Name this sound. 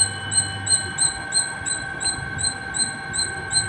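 squirrel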